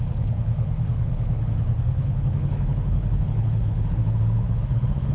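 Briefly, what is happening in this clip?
Honda 400X's parallel-twin engine running under way on the road, a steady low drone whose pitch shifts a few times with the throttle.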